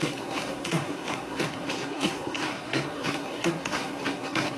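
Cat's claws raking a corrugated cardboard scratcher in short, irregular scratching strokes, about two or three a second, over a faint steady hum.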